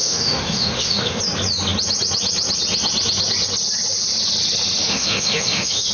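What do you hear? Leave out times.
A dense chorus of small caged birds singing in an aviary: rapid high trills and chirps, one short phrase after another without a break.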